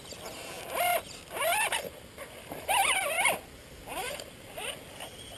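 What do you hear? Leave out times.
Axial Wraith RC rock crawler's electric motor and gears whining in short throttle bursts as it crawls over rock, the pitch rising and falling with each burst.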